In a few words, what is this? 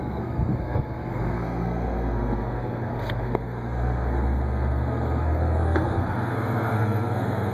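bus engine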